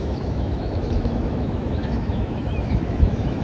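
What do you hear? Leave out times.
Outdoor ambience: a steady low rumble with small birds chirping faintly now and then.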